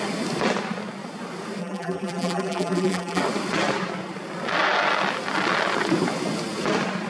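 Aerial firework shells bursting overhead: three sharp booms about three seconds apart, with a dense crackling hiss lasting about a second and a half between the second and third booms.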